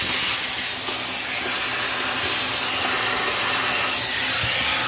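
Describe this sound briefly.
Dyson Ball Animal 2 upright vacuum cleaner running.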